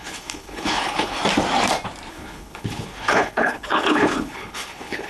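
Rustling and scraping as a cardboard box is handled, then a few sharp knocks and a short clatter about three seconds in as a knife is drawn from a wooden knife block.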